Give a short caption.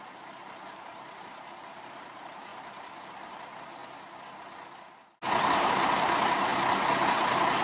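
A standing KiHa 32 diesel railcar with its engine running, heard close up in three short shots.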